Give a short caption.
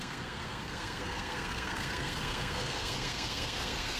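A vehicle's engine running close by, slowly growing louder, with wind rumbling on the microphone.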